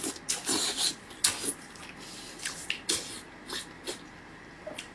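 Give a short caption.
Close-miked eating sounds of someone chewing soft, fatty pork intestine: scattered wet smacks, squelches and small mouth clicks.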